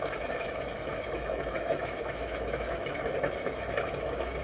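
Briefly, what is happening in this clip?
Red fox eating from a food dish, with faint irregular crunching clicks over a steady droning background noise.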